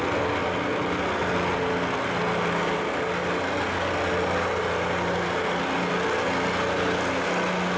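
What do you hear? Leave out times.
Oliver farm tractor's engine running hard under a steady heavy load as it pulls a weight-transfer sled, one constant engine note over a broad roar.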